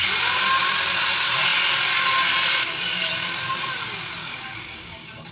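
Electric power tool running: its motor spins up, holds a steady high whine for about four seconds, then winds down with a falling pitch near the end.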